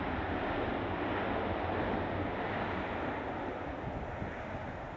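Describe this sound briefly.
Boeing 737-700's CFM56-7B jet engines roaring as the airliner rolls out just after touchdown.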